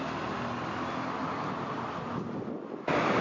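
City street traffic: a motor scooter and cars moving slowly past, their engines running under a steady road hum. About two and a half seconds in, the sound cuts abruptly to louder, hissier street noise.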